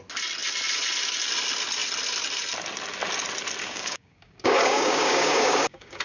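Coffee beans poured from a bag into the clear plastic hopper of a De'Longhi coffee grinder, rattling in a steady rush for about four seconds. After a short pause, a second loud rush lasts about a second.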